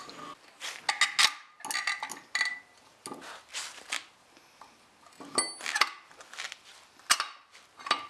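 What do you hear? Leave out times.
Metal hand tools and brake caliper parts clinking and knocking against each other, as a caliper is being stripped down. There are many short, irregular clinks with brief pauses between them.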